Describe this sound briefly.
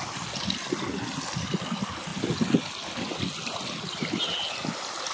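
Shallow river water running steadily over and along the edge of a low-water crossing slab, a continuous trickling rush.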